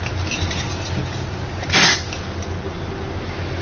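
A few faint clicks of a plastic deodorant bottle and cap being handled, then one short, loud sniff about halfway through as the deodorant's scent is smelled.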